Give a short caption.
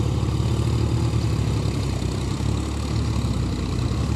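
John Deere tractor's diesel engine running steadily as the tractor pulls through the field on cage wheels.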